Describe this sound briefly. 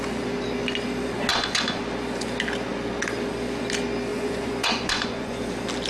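Eggs being cracked one after another against the rim of a stainless steel mixing bowl.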